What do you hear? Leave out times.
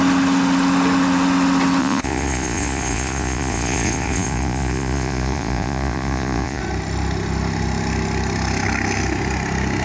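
Tracked cable plough's engine running steadily under load, a loud hum over a noisy mechanical clatter.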